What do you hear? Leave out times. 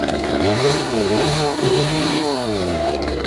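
Small 25cc two-stroke top-handle chainsaw pull-started with a quick series of about seven short pulls.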